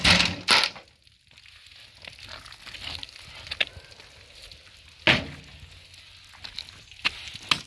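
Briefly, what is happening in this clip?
Knocks, scrapes and clatter of rooftop building work over a faint steady hiss of falling sleet.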